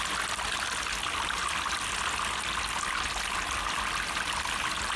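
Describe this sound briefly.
Small tiered tabletop decorative fountain: water trickling and splashing steadily from its bowls into the basin below. Louder for most of the stretch.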